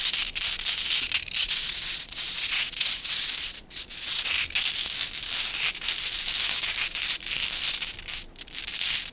Sound effects > Objects / House appliances
Handling marbles
Me playing with a small bag of crystal marbles, swishing them around. Recorded with the integrated microphones on a Zoom H5, stereo settings.